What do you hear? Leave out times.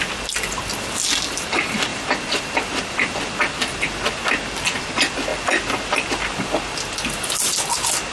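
Chewing a fried mozzarella cheese stick.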